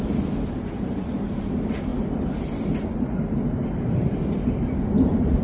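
Thunder from a thunderstorm rolling on continuously as a steady low rumble.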